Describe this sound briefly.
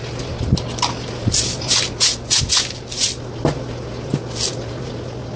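Seasoning shakers being shaken.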